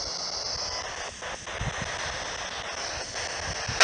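Steady high-pitched drone of insects over an even background hiss, with no distinct events.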